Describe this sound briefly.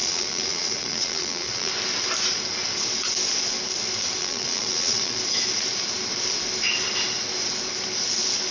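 Shrimp, scallop and salmon sizzling on a steel teppanyaki griddle, with the clicks and scrapes of a knife and fork working on the hot plate.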